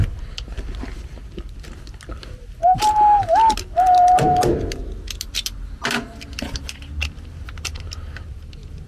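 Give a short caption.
Scattered plastic clicks, rattles and knocks as wire-harness connectors are unplugged from a furnace control board and wires and a screwdriver are handled.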